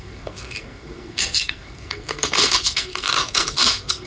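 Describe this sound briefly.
Slate cubes being rubbed and scraped clean: an irregular series of short, dry, gritty scraping strokes, some louder than others, with brief pauses between them.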